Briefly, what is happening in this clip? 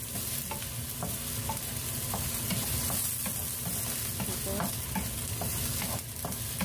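Garlic and onion frying in a little oil in a pan, sizzling steadily while being stirred, with frequent short scrapes and taps of the utensil against the pan over a steady low hum.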